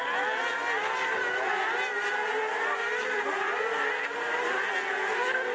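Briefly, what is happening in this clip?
A pack of crosscart racing engines, up to 600 cc, running around a dirt track.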